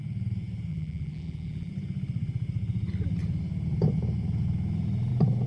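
A steady low rumble that slowly grows louder, with a few faint knocks in the second half.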